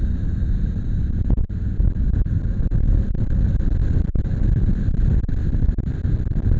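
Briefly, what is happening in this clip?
Steady, loud rumble of wind buffeting the microphone mixed with road noise from a moving vehicle, with no distinct engine note standing out.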